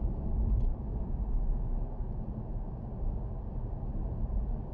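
Steady road and engine noise heard inside a Toyota Auris's cabin while it drives along: a low, even rumble of tyres and motor, with one faint click about a second in.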